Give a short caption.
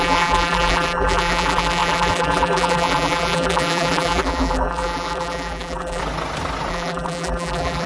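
Scania fire truck's diesel engine running steadily.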